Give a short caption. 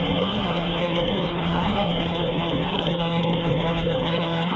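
Bixler RC plane's electric motor and pusher propeller heard from the onboard camera: a loud, steady buzzing drone over a rush of wind noise. The pitch steps up and down several times as the throttle changes.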